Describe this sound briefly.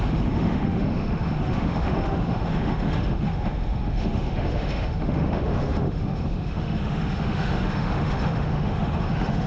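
Motorcycle running along the road, a steady engine rumble with road and wind noise.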